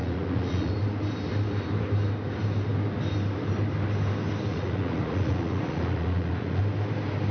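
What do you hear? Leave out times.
Double-stack intermodal freight cars rolling steadily past, a continuous rumble of wheels on rails.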